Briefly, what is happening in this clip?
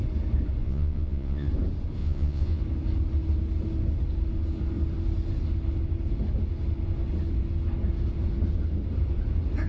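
Running sound inside the motor car of a JR 115-series electric train: a heavy, steady rumble of wheels on rail and the traction motors. A motor whine rises slowly in pitch as the train gains speed, with a few scattered clicks.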